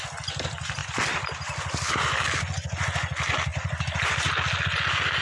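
A bicycle ridden over a rough dirt track: a steady low rumble that pulses rapidly and evenly, with bursts of hiss that grow louder near the end.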